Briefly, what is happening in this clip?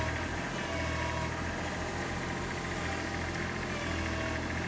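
Kubota compact tractor's diesel engine running steadily while its front-loader forks move logs.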